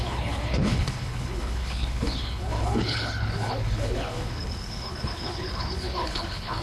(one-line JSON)
{"title": "Beselich Niedertiefenbach - Garten / garden", "date": "2009-05-21 17:00:00", "description": "21.05.2009 Beselich Niedertiefenbach, Feiertag, Gärten zwischen Häusern\nholiday, gardens between houses", "latitude": "50.44", "longitude": "8.14", "altitude": "208", "timezone": "Europe/Berlin"}